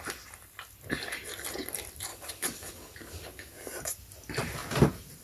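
Close-up eating sounds of a person biting into and chewing a sandwich: irregular mouth clicks and smacks, with a louder thump near the end.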